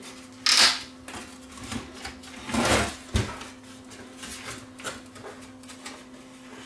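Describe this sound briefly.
Scattered clicks, knocks and scrapes of a VCR's plastic cabinet and metal chassis being handled on a workbench: the machine tipped on its side and set back down, screws worked with a screwdriver. A faint steady hum runs underneath.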